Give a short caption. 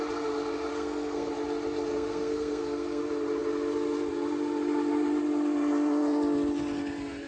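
Union Pacific Big Boy 4014's steam whistle blowing a chord of several notes with steam hiss.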